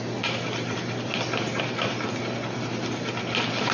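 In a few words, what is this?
slime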